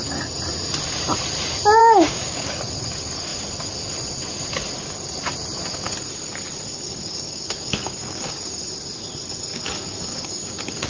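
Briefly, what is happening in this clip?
Steady high-pitched insect chorus.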